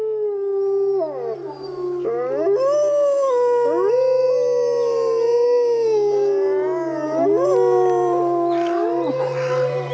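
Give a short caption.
Wolves howling in chorus.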